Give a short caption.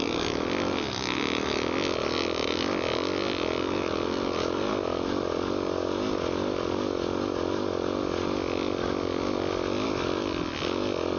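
Dual-sport motorcycle engine running under steady throttle while riding through sand.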